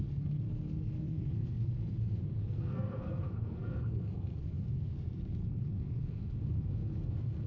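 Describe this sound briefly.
Steady low rumble of a car driving through a rainstorm, heard from inside the car.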